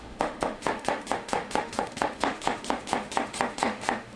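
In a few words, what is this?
knife chopping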